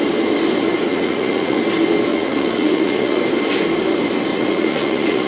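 Blacksmith's forge running with a steady, even rushing noise and a thin high hum, while hot steel is drawn from it; a few faint clinks of tongs on metal.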